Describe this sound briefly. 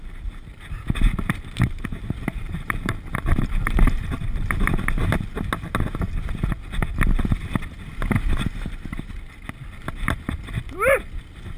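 Mountain bike descending a dirt forest trail: tyres rolling and skidding over dirt and roots, with frequent rattles and knocks from the bike as it bounces.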